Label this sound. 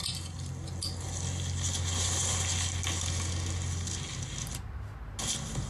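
clicks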